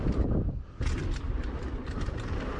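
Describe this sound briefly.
Rushing wind and the rough rumble and scrape of riding fast over snow, full of small crackles.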